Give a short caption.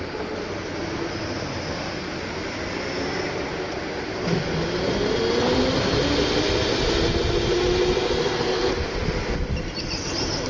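Electric go-kart's motor whining over rumbling tyre noise, its pitch falling and rising with speed.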